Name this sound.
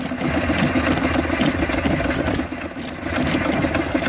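stationary engine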